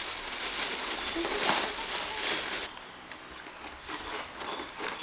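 Plastic bag crinkling and rustling as a baby monkey rummages in it, stopping abruptly about three seconds in; after that only faint quieter sounds.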